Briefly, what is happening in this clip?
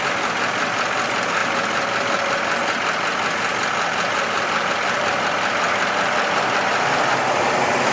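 Heavy truck engine idling steadily.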